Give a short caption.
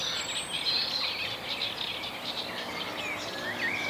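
Several small songbirds singing over a steady outdoor background: chattering phrases and short whistled, gliding notes that keep coming back, with a few brief louder calls.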